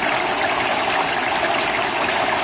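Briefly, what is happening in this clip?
Steady rain falling on a wet asphalt-shingle roof and its gutter: an even hiss with many fine drop ticks through it.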